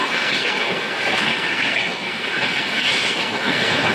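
Express passenger train's coaches running through a station at speed, passing close by: a loud, steady rush of wheel and rail noise.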